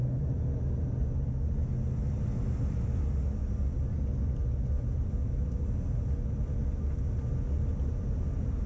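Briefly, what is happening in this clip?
Jet airliner cabin noise on the ground just after landing: a steady loud rumble of engines and rolling wheels.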